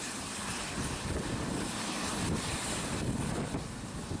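Eurocopter EC135 P2+ helicopter running on the helipad with its main rotor turning, a steady loud turbine and rotor noise, with wind buffeting the microphone.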